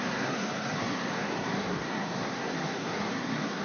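Steady city traffic noise, an even wash of sound, with a faint constant hum underneath.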